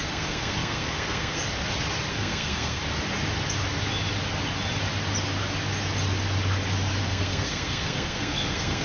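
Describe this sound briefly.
Ruby-throated hummingbirds giving short, high squeaky chips and chatters scattered throughout, the aggressive calls of birds chasing each other off a feeder.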